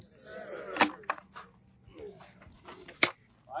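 Plywood panels of a doll-house fire training prop knocking together as they are handled: three sharp wooden knocks, just after the start, about a second in, and just past three seconds.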